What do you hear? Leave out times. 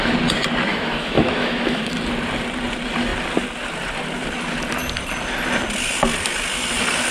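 Mountain bike rolling over a rocky dirt trail.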